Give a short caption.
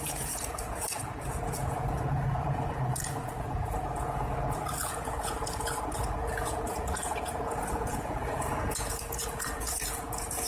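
Metal fork and spoon clicking and scraping against each other and the paperboard food box while picking the last meat off a fried chicken piece, in irregular light clicks.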